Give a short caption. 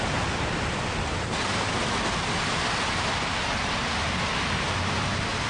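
Ocean surf breaking on a sandy beach.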